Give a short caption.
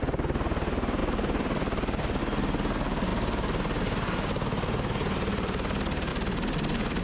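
Helicopter running on the helipad.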